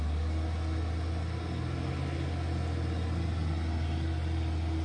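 Hino diesel truck engine straining up a steep climb, a steady low drone. The truck is nearly out of power on the grade.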